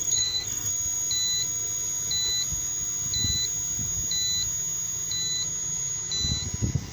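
1 kVA home inverter's buzzer beeping steadily, short high beeps about once a second.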